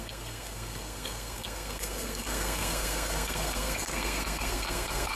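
Light clicks and small scrapes of a thin stick dabbing and spreading paste on a folding knife's metal handle liner, over a faint steady background that grows louder about halfway through.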